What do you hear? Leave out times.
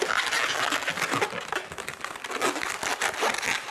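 Latex modelling balloons rubbing and squeaking against each other and the hands as they are tied off and twisted, a dense run of crinkly squeaks and crackles.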